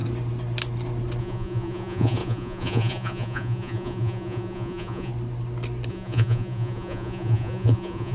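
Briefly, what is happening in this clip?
Small sharp clicks and taps of a metal tool against a phone's internal parts and flex connector, sparse.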